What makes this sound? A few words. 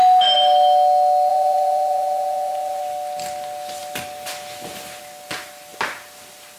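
doorbell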